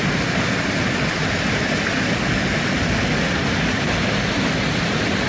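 Steady rush of Unoko Falls, a waterfall pouring into its pool, an even hiss of falling water.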